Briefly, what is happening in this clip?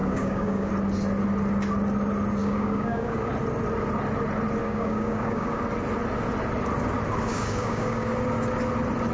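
MCW Metrobus double-decker with a Cummins engine running under way, heard from the upper deck: a steady engine drone with a whine that climbs slowly in pitch over most of the stretch as the bus holds and gains speed.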